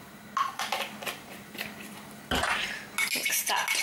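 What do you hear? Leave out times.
Metal spoon clinking and scraping against a ceramic mug as yogurt is stirred.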